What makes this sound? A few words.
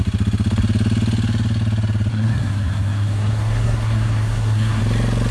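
ATV engine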